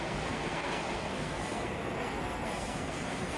Sanmin District - Environmental Noise
Beside the railway, Sony ECM-MS907, Sony Hi-MD MZ-RH1
高雄市 (Kaohsiung City), 中華民國, March 2012